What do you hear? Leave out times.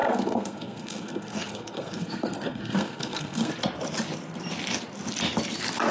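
Irregular metallic clinks, taps and knocks of hand tools working on an electric motor's stator while the burned copper windings are stripped out, with a few sharper knocks among many light clicks.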